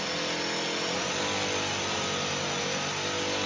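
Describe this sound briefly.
Corded power drill working overhead into the ceiling: a few short bursts.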